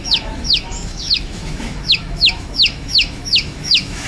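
A chicken chick peeping: a run of about ten short, high peeps, each falling steeply in pitch, two or three a second, with a brief pause after the first second.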